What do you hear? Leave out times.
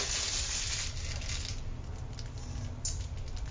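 Kitchen handling noises as a plastic piping bag of white chocolate is worked: crinkling plastic, with scattered clicks and knocks of a pair of scissors and utensils set down on a stone countertop.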